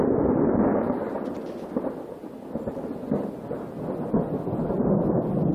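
Thunder rolling: a deep rumble that sets in suddenly, is loudest in its first second, then rolls on in swells.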